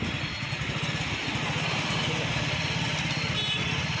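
Vehicle engine running steadily with a fast low pulsing, amid road traffic noise. The sound cuts in abruptly at the start.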